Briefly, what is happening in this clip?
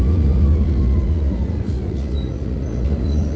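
Interior sound of a PAZ 320414 city bus under way: a steady low engine drone with road and body noise.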